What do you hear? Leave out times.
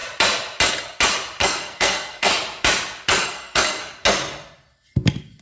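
Hammer blows on a wrench and bolt, metal on metal, to shock loose a rusted, seized bolt at the rear shock mount of an old Yamaha motorcycle.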